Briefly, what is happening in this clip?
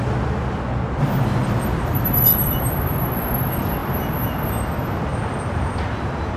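City street traffic: a steady rumble of cars running along the road.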